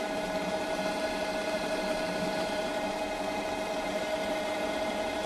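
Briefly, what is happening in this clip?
Canon G3010 printer running its ink-charge cycle, the pump drawing ink through the empty supply tubes: a steady motor hum with several held whining tones.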